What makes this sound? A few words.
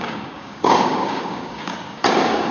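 tennis ball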